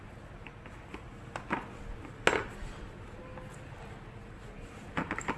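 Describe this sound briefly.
Light clicks and taps from rolling bread dough flat by hand with a stainless-steel rolling pin on a plastic tray.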